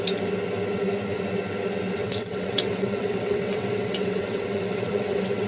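Eggs being cracked into a small glass bowl: a few sharp clicks and taps of shell on glass, over a steady background hum.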